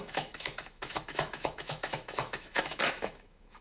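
A deck of cards being shuffled and handled in the hands: a rapid run of light clicks and slaps of card on card, stopping shortly before the end.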